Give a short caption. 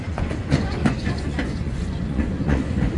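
Open-sided railroad passenger car rolling along the track: a steady low rumble of steel wheels on rail, with scattered clicks and knocks from the wheels and car.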